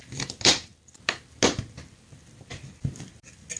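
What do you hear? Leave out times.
LEGO bricks and plates being handled and pressed together: irregular clicks and short clatters of plastic on plastic.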